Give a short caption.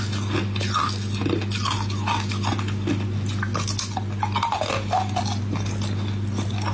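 Hard ice being bitten and chewed: a quick run of sharp cracks and crunches as cubes break between the teeth, over a steady low hum.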